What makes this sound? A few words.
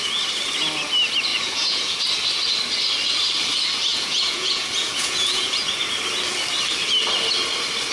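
natural ambience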